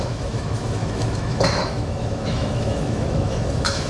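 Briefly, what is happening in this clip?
Metal cookware and utensils clanking and scraping in a restaurant kitchen, with many sharp clinks at irregular intervals over a steady low background noise.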